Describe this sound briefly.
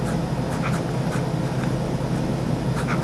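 Pen writing on lined notebook paper: faint, irregular scratches of short pen strokes over a low steady hum.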